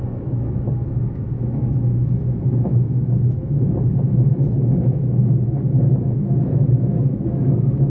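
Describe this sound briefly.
Cabin noise inside a motor car of an E353-series electric limited express running at speed: a steady low rumble of wheels on rail and running gear.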